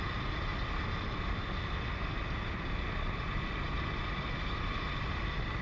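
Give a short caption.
KTM 1090 Adventure motorcycle ridden at a steady speed: its V-twin engine holds an even note over a dense, constant rush of wind and road noise.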